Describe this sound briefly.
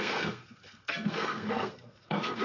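A long metal spoon stirring and scraping chicken biryani rice in a large metal pot, a run of irregular rasping strokes against the pot.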